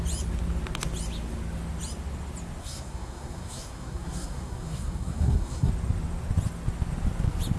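Short, high-pitched squeaking calls repeated about once every three-quarters of a second: a fledgling bird begging for food. A low steady hum fades out over the first half, and irregular low rumbles come in from about five seconds in.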